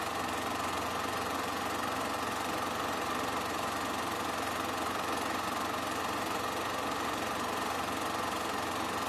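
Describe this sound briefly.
Super 8 film projector running: a steady mechanical whirr and clatter from the film transport, unchanging throughout.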